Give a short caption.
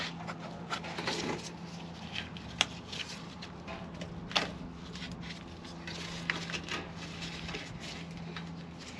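Plastic wiring-harness connectors being worked loose from the transmission by hand. Scattered sharp clicks and scraping.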